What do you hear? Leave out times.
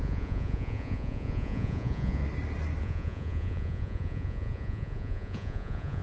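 Low rumble of road traffic, swelling and fading as vehicles pass.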